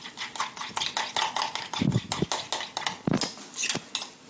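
Utensil scraping and clicking against a bowl while stirring a thick ricotta-and-cheese filling: a quick run of small clicks, with a few heavier knocks about two and three seconds in.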